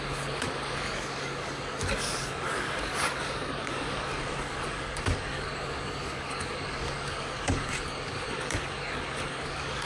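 Heat gun blowing steadily over a laptop keyboard's metal backplate, with a few sharp clicks or snaps as the keyboard is pried at its edge, the loudest about five and seven seconds in.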